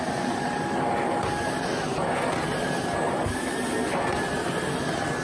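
LG CordZero canister vacuum cleaner running steadily with a whining motor. A few short sharp clicks sound over it.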